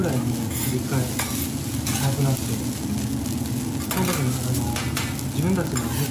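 Metal spatulas scraping and clacking on a flat steel teppanyaki griddle as fried rice is pushed and turned, over a steady sizzle of the rice frying.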